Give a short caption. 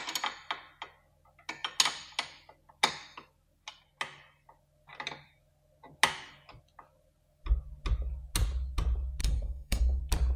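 A wrench clicking and clanking on the steel rear axle nut of an e-bike hub motor as it is loosened, in irregular clusters of sharp clicks.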